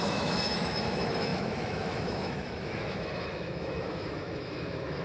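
Steady aircraft engine noise with a faint high whine, slowly fading out.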